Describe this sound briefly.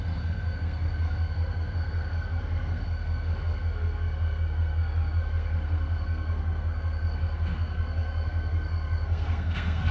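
EMD SD40 diesel locomotive's 16-cylinder two-stroke engine running steadily as the unit moves through the yard.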